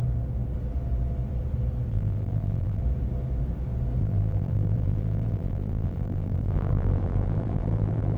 Soundscapes > Indoors
Ambiance - Bunker (Roomtone) - Loop.